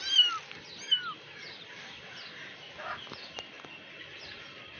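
Young kitten mewing: high-pitched calls that fall in pitch, two loud ones in the first second or so, then a string of fainter ones over the next few seconds.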